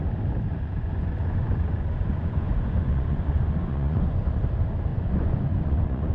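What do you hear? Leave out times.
Hero XPulse motorcycle's single-cylinder engine running steadily under way, with a heavy low rumble of wind on the microphone.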